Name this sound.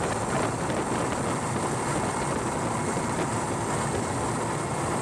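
helicopter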